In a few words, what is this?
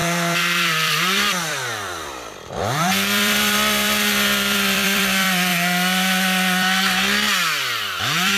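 chainsaw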